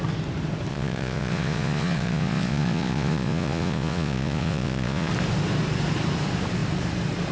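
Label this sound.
monkey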